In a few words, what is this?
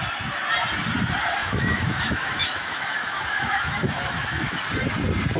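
wind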